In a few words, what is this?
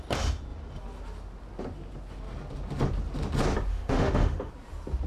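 knocks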